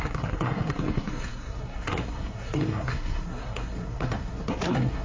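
Blank gunfire and pyrotechnic bangs in a battle reenactment: a rapid low rattle in the first second or so, then several sharp separate shots spread through the rest, over a steady low rumble.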